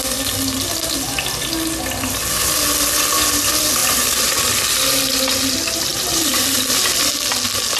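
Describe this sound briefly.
Chopped ginger, onion and red bell pepper sizzling in hot oil in a stainless steel pot as they are scraped in from a plate and stirred with a wooden spoon.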